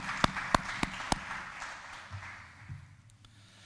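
Applause from a small audience, with one person's loud close claps about three a second standing out over it for the first second and a half; the applause then fades out by about three seconds in.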